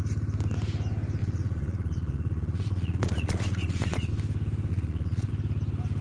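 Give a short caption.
A motor runs with a steady low drone.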